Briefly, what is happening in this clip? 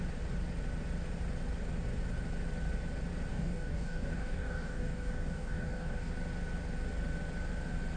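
Steady low rumble of a car idling while stopped at a traffic light.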